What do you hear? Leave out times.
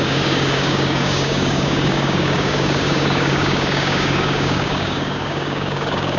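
Small electric RC helicopter flying overhead: a steady whine and whoosh of its motors and rotors, the pitch of the motor tones drifting up and down as it manoeuvres.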